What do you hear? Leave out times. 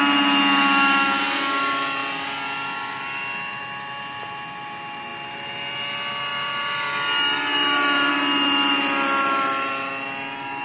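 Align T-Rex 600 radio-controlled helicopter in flight: a whine from its rotor and drive that glides up and down in pitch and swells louder and fades several times as it flies back and forth.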